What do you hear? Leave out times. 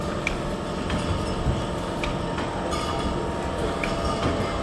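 Wine bottling and labelling line running.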